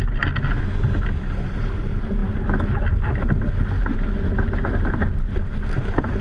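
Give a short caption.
Wind buffeting the microphone and water rushing along the hull of a racing sailboat heeled hard under sail: a loud, steady rush with sharper splashes of spray here and there.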